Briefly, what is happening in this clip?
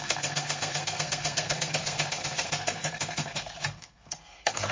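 Usha sewing machine stitching at speed.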